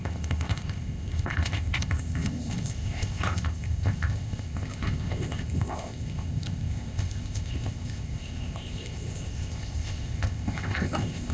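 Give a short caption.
Metal spoons and a fork scraping and clicking against roasted beef marrow bones as the marrow is scooped out.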